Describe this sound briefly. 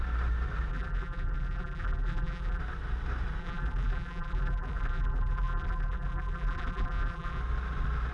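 Suzuki Burgman 650 maxi-scooter under way: its engine and drive whine slowly rise in pitch as it picks up speed, over a low rumble of wind buffeting.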